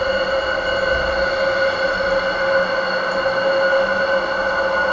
Kottbusser Tor, Kreuzberg, Berlin - railing, metal structures, contact
waves of sound heard through contact mics attached to metal structures at Kottbusser Tor, berlin, a vibrating place anyway
(Sony PCM D50, DIY contact mics)
Berlin, Germany, 11 June 2016